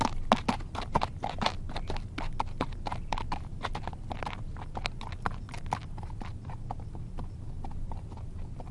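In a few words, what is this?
horse hooves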